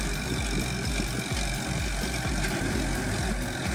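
Farm tractor engine running steadily while pulling a disc plough through a dry field.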